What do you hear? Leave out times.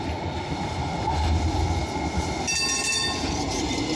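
RET tram rolling past close by on curved track, its wheels and running gear rumbling, with a faint steady wheel squeal from the curve.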